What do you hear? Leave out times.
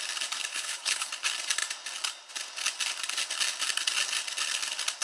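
Ground fountain firework spraying sparks.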